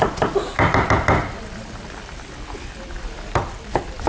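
Cleaver chopping a red onion into cubes on a wooden cutting board: a quick run of sharp knocks on the board, a pause of about two seconds, then another run of knocks.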